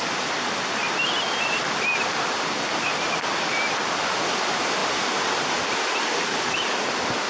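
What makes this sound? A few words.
weir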